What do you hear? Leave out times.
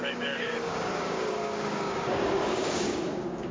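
Twin-turbo 572 cubic-inch big-block V8 of a 1969 Camaro running loud, with repeated hard pulls where the engine note climbs in pitch.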